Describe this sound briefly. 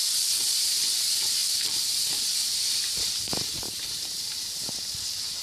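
Mushrooms sizzling in a frying pan in butter with a little water and lemon juice: a steady hiss with scattered small pops and crackles.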